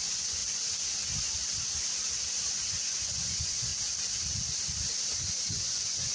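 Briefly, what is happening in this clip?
Waterfall water pouring down a rock face and splashing into a shallow pool.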